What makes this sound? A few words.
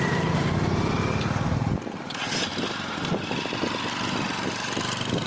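engine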